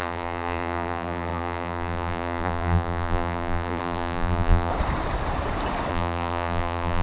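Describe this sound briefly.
Fast floodwater of a creek swollen by an ice jam, rushing steadily.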